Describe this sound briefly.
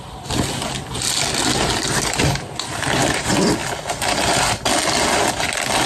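Fabric rustling and handling of a backpack as things are packed into it.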